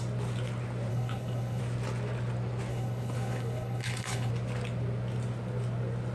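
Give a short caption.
A few short, sharp clicks and smacks from eating and from handling lettuce leaves at the table.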